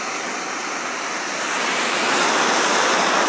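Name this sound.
torch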